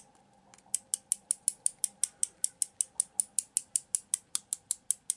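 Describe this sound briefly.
Paint-loaded watercolour brush tapped against a thin plastic stick to spatter paint.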